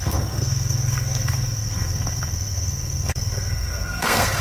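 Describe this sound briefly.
Chickens in the background.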